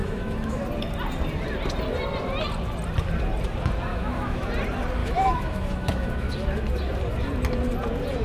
Av México s/n, Hipódromo, Cuauhtémoc, Ciudad de México, CDMX, Mexiko - Parque México
During our(katrinem and I) longer stay in Mexico City, we often visited this park
24 April 2016, 14:42